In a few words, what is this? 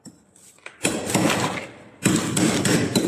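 frost scraping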